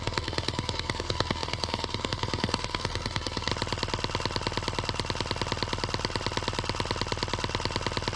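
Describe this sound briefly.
Miniature single-cylinder M17B model gas engine being hand-started.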